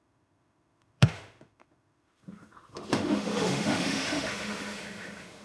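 A sharp knock about a second in, then a push-button toilet flush: water rushes loudly through the bowl and slowly tapers off near the end.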